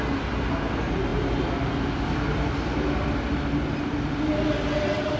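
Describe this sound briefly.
Steady drone of an engine, its pitch wavering slightly, over a low rumble.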